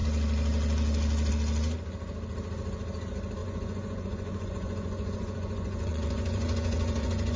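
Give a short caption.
Crawler dozer engines running slowly.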